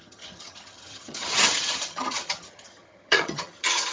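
Plastic bag and filter pad rustling and crinkling as they are handled, then a run of sharp metallic clicks from the metal toggle latches on the Flux Beamo Air filter unit's lid near the end.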